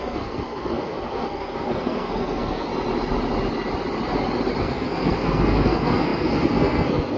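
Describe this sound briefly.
A DB class 650 Regio-Shuttle diesel railcar pulling away and accelerating past at close range.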